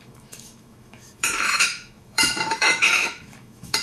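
Tableware scraping and clinking on a plate during a meal, in a few short bursts, the loudest about two and a half seconds in.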